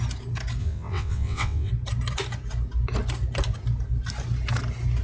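Irregular light clicks and taps, about three a second, of a metal cover plate being fitted by hand over an M.2 SSD in a laptop's open chassis.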